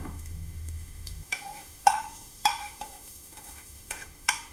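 Cashews and raisins sizzling lightly in ghee in a frying pan, then several sharp metallic clinks of a spoon against the pan and a steel pot as the roasted nuts are tipped onto the rice. The loudest clink comes about one and a half seconds in.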